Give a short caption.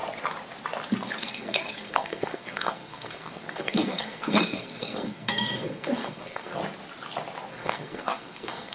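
French Bulldog eating from a dish: faint chewing with scattered small clicks and clinks against the plate.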